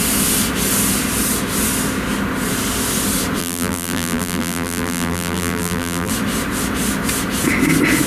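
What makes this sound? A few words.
hand rubbing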